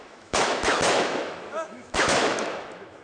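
Lesli Showbrick Mixed 19 firework battery firing shells into the air. Four loud bangs come about a second to a second and a half apart, and each trails off in a hiss as the stars burn out.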